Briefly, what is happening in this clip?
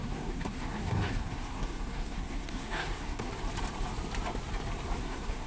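Dump truck running while it tips a load of broken stone fill, with stones clattering as they slide off the bed.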